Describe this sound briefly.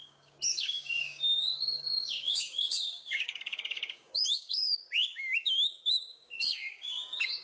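Oriental magpie-robin singing: a rapid, varied stream of clear whistles, slurred rising and falling notes and chirps, with barely a pause.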